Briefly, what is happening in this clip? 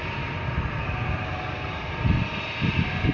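Jet airliner's engines running at low thrust as it taxis on the runway.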